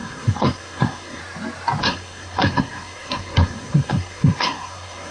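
Computer mouse and keyboard clicking: about a dozen short, sharp clicks at an irregular pace, stopping about four and a half seconds in.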